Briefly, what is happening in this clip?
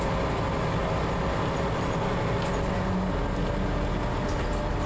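Scania CN270UB city bus driving, heard from inside the passenger cabin: a steady diesel engine drone with a faint whine that slowly rises in pitch.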